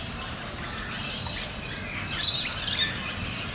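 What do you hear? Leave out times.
Birds chirping and twittering in short bursts over steady outdoor background noise, with a constant thin high-pitched whine underneath.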